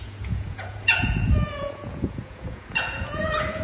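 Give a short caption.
Young macaques giving high-pitched squeals and chirps in three bouts.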